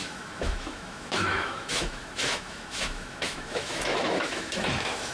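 Footsteps, knocks and rustling as a man walks up to an office swivel chair and sits down on it, with a sharp knock about one and a half seconds in and a cluster of creaks and shuffles near the end as he settles into the chair.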